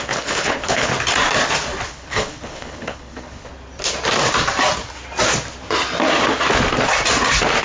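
Knife slitting packing tape along a cardboard box, then tape tearing and cardboard flaps scraping and rustling as the box is pulled open. A quieter pause about one and a half seconds in, then a busier stretch of scratchy handling from about four seconds on.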